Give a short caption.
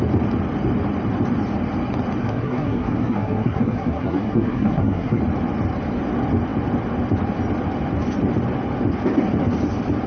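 Electric commuter train running at speed, heard from inside the passenger car as a steady rumble.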